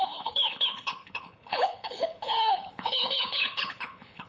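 A baby of about nine months laughing hard in repeated bursts of belly laughter, with a quick run of short laugh pulses a little past the middle.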